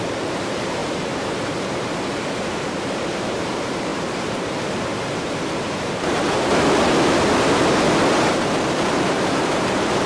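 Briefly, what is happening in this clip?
Steady rushing of water from the Iguazu Falls.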